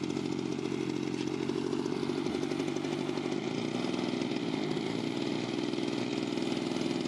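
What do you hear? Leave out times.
A radio-controlled model aircraft's engine and propeller running on the ground.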